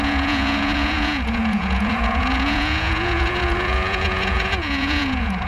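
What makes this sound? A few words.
race car engine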